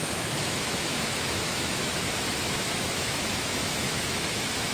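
Waterfall heard close up: a steady, loud rush of falling water.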